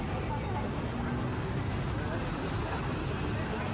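Steady noise of city road traffic, with faint voices in it.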